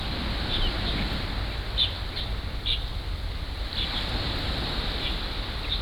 白馬文武尊王廟, Nangan Township - In front of the small temple
Birdsong, Sound of the waves
連江縣, 福建省 (Fujian), Mainland - Taiwan Border, 14 October 2014, 11:45